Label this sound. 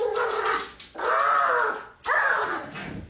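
dog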